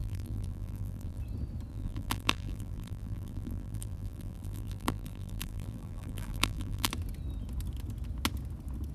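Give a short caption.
Wood fire crackling in a metal fire pit.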